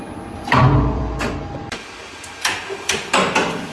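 Elevator traction machine's electromagnetic brake clacking shut with a sharp knock under a second in, followed by a low rumble that fades over about a second. A few lighter clicks follow near the end.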